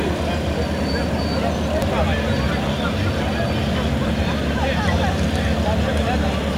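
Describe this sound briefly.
Small boat outboard motors running steadily on the water, with people's voices in the background.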